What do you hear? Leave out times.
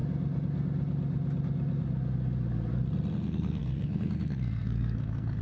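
Car engine running at low revs, its pitch rising and falling.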